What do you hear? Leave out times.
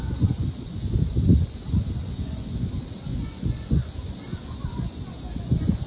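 Cicadas singing, a dense, steady, high buzz.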